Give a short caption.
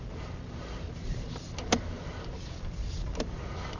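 Sewer inspection camera's push cable being reeled back out of a drain line.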